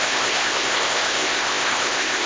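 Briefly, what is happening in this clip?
Waterfall cascading over rocks into a stream.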